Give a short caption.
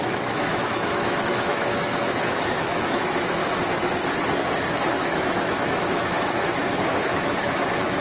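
GE/Fitchburg horizontal spline and pinion hobber running under power: a steady mechanical drone from the motor and gearing, even and unbroken, with a faint steady tone in it.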